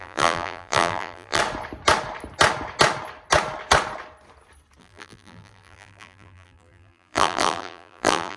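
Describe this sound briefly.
Gunshots from a competitor's gun on a shooting stage.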